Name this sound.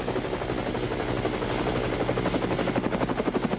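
drone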